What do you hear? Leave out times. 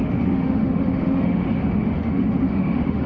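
Steady running noise inside a 700 series Shinkansen car at speed: a dense low rumble of wheels and air with a faint, steady high whine above it.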